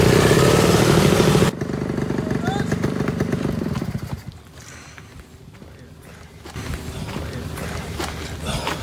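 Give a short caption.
Small-capacity moped and motorcycle engines, among them a Honda 90 step-through's four-stroke single, running as the bikes ride past one after another.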